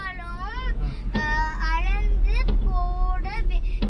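A young girl singing in a high voice with gliding, held notes, over the steady low rumble of the car cabin.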